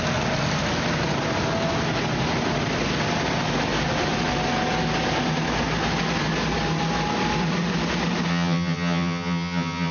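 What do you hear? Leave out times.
MiG-15 jet's turbojet engine spooling up during start-up.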